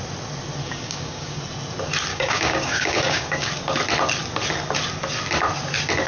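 Chana dal, urad dal and mustard seeds frying in hot oil for a South Indian tempering, with a steady sizzle. From about one and a half seconds in, the dals are stirred and the utensil scrapes and clicks against the pan repeatedly over the sizzle.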